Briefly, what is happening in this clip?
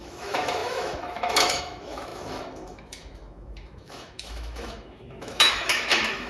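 Door hardware being fitted by hand to a door frame.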